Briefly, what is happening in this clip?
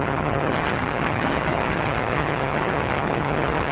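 Strong wind blowing across the microphone: a loud, steady rushing noise heaviest in the low end.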